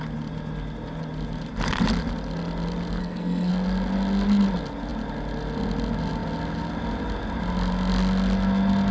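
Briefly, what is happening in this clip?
Lada 2109 race car's four-cylinder engine heard from inside the stripped cabin: held steady at high revs.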